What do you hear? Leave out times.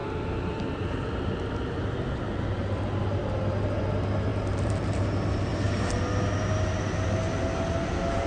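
Tsukuba Express electric train accelerating: the traction motor whine glides up in pitch as speed builds, over a steady rumble of wheels on rails that grows louder.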